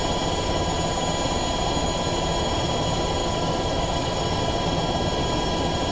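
Steady cabin noise of a UH-60 Black Hawk helicopter in flight, heard from inside with the door open, with several steady high whines over the engine and rotor noise.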